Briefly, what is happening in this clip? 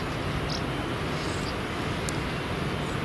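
A Class 66 diesel-electric locomotive, with its EMD two-stroke V12 engine, approaching at a distance while hauling a freight train of tank wagons: a steady low engine drone under an even outdoor rush.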